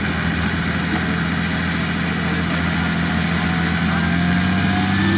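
Off-road vehicle engine running steadily at low revs, its drone creeping up slightly near the end.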